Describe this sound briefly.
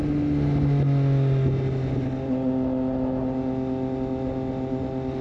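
Triumph Street Triple 765 RS's inline three-cylinder engine with a Racefit Growler full exhaust, cruising at steady revs.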